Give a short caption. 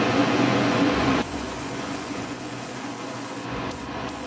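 A 0.5 mm airbrush running at about 30 psi, hissing as it sprays pearl white paint.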